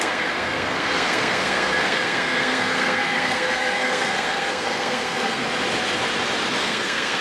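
Electric locomotive and its container freight wagons passing at speed: a steady rolling of steel wheels on the rails, with a faint high steady ringing from the wheels in the middle of the pass.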